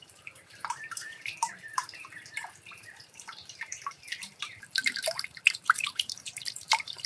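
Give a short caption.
Water dripping and trickling from a small bamboo waterwheel into a shallow pond, a steady patter of many small drips.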